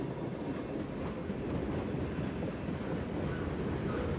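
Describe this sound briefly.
Norfolk Southern freight train's boxcars, tank cars and covered hoppers rolling past on the rails: a steady rumble with wheel clatter.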